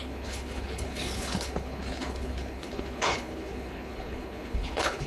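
Metal ladle clinking against a cooking pot and a china bowl as soup is ladled out: a few scattered clicks and knocks, the sharpest about three seconds in and a couple more near the end, over a low steady hum.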